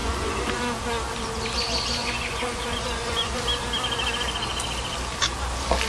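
A bee buzzing as it flies among flowering manzanita: a faint, steady wing hum that wavers slightly in pitch.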